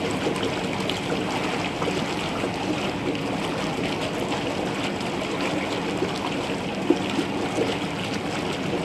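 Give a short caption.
Swimming-pool water splashing and sloshing as a child swims, over a steady rushing wash of water.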